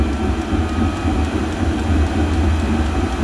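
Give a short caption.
Cheap Chinese 8 kW diesel air heater running, a steady low mechanical drone that grows slightly louder over time.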